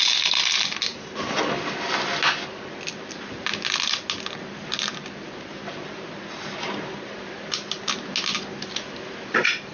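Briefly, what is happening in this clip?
Hard plastic parts of a toy candy dispenser clicking and rattling as they are handled and fitted together, with small hard-coated chocolates rattling against the clear plastic. The clicks are irregular.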